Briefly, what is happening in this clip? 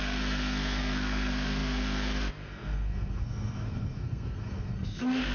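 Homemade steel organ-pipe steam whistle, 8 inches across with a 72-inch bell, blown in three long blasts.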